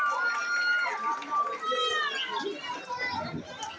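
Crowd of children's voices talking and calling out over one another, with no drumming.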